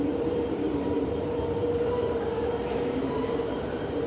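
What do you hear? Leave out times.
An 81-553.3 metro train pulling into a station.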